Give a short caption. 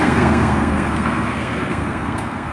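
A car driving past.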